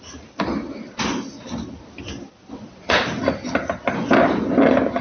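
Handling clatter of a C-clamp and cloth buffing wheel being taken off and repositioned on a homemade ball vise: light clicks and scrapes, a sharp knock about three seconds in, then a busier run of small knocks and rattles.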